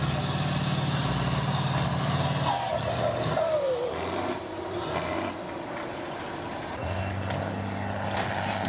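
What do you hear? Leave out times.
Off-road trial truck's engine running hard.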